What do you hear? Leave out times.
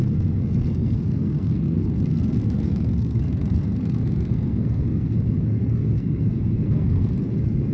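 Boeing 737-800's CFM56-7B turbofan engines at takeoff thrust, a loud, steady low roar heard inside the cabin, through the takeoff roll and liftoff.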